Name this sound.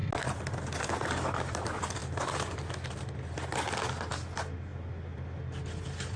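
chip bag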